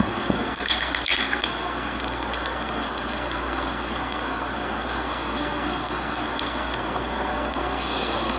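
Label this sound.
spray can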